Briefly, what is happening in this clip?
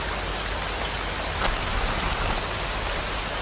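Heavy rain falling steadily.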